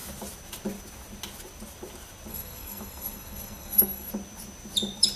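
Phillips screwdriver turning small screws out of a wooden case: light clicks and ticks as the screw turns, with a sharper click at the start and another about four seconds in. A few short, high squeaks come near the end.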